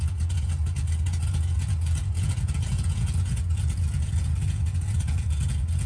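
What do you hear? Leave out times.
Car engine running with a deep, steady exhaust rumble.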